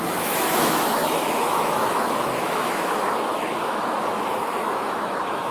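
Road traffic going past: a steady rush of tyre noise that swells about half a second in and holds.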